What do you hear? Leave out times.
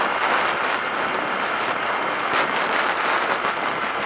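Steady wind and road rush over a motorcycle-mounted camera's microphone as a Suzuki SV650S rides at steady speed, with a faint steady engine tone under the noise.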